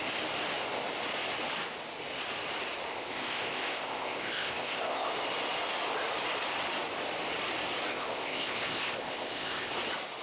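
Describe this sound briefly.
EH500 electric locomotive hauling a long freight train of container wagons past.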